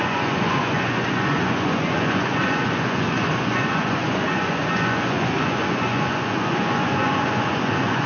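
Rain floodwater rushing fast over a paved stone floor: a steady, unbroken noise of flowing water at a constant level.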